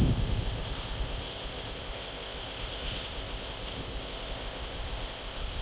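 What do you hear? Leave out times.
Steady, high-pitched chorus of insects, with gusts of wind rumbling on the microphone now and then.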